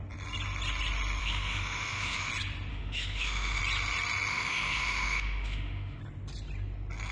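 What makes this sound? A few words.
parrot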